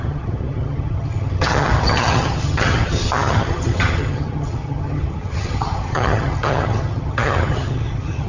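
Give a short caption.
Table tennis rallies: the ball clicks sharply off the bats and the table in quick runs of strokes, with pauses between points.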